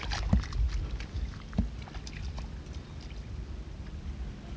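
Low rumble of wind on the microphone, with scattered small clicks from hands digging and handling shellfish in wet mud and shallow water, and two soft thumps in the first two seconds.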